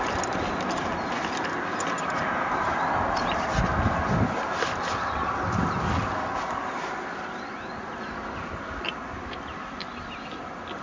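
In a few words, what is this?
bird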